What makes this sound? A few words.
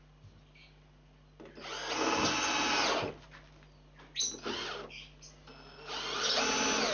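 cordless drill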